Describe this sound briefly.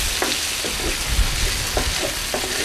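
Diced potatoes, bratwurst pieces and bacon sizzling in a large cast-iron pan, with the light knocks and scrapes of a wooden spatula stirring them now and then.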